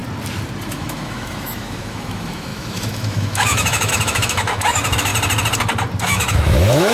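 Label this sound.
motorcycle engine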